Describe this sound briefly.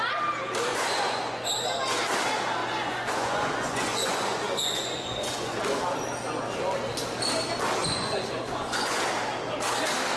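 A squash ball being hit back and forth in a rally: sharp racket strikes and thuds of the ball off the court walls, echoing in the hall, with short high squeaks of sports shoes on the wooden floor.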